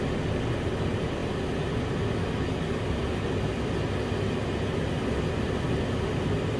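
Steady low rushing noise, even throughout, with no distinct knocks or clicks.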